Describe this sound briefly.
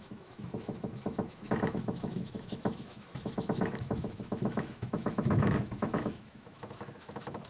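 Paintbrush dabbing paint onto a model railroad backdrop wall.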